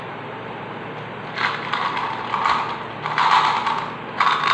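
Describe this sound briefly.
A plastic candy bottle being handled and opened: bursts of crackling and crinkling as its seal is peeled off.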